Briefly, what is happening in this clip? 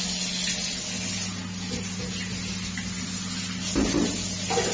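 Metal pots and kitchen utensils clattering.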